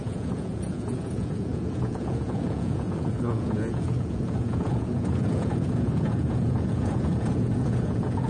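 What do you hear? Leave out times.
Road noise inside a moving car's cabin: tyres rumbling over cobblestone paving, with the engine running underneath.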